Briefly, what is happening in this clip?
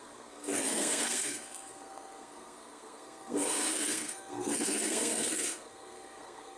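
Singer industrial sewing machine stitching through the layered fabric of a rag rug in short runs.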